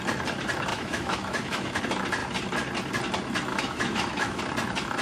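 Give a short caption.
Mustard-seed oil expeller running steadily as it presses seed, with a fast, even rhythmic clatter.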